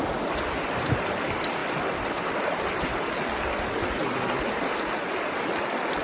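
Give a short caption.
Shallow mountain river flowing over rocks, a steady rushing of water.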